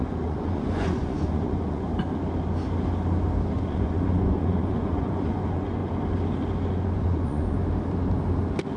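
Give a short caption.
Car cabin noise while driving: a steady low engine and tyre rumble with a few sharp clicks or rattles.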